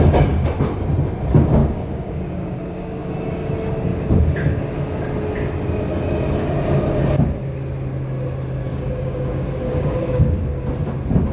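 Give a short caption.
Stockholm Metro C6 car running along the track, heard from inside the car: a steady motor hum under the rumble of the wheels, with repeated clacks over rail joints.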